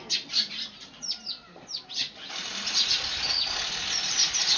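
Small birds chirping in quick, high, downward-falling notes. About halfway through, a louder steady rushing noise like a running motor or passing vehicle comes in and carries on under the chirps.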